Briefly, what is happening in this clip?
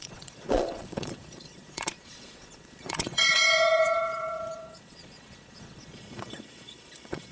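Wooden knocks as plywood panels are handled.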